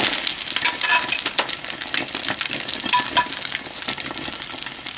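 Egg-soaked bread slices (French toast) frying in butter on a griddle pan: a steady sizzle full of small crackles and pops.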